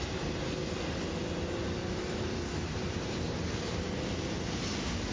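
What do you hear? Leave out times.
Freight train of container and trailer well cars rolling past, a steady loud rumble with wheels clacking over the rail joints.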